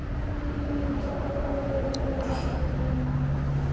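Steady low hum of a motor vehicle's engine running, with the tone shifting lower about three seconds in.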